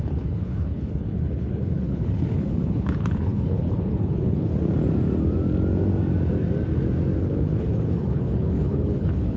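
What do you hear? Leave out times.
Motorcycle engines in a dense stream of traffic riding past, with a steady low rumble. Several times the engine pitch rises and falls as bikes pass or rev.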